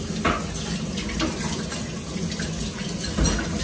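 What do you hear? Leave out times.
Kitchen tap running as a measuring cup is rinsed, with a few light knocks.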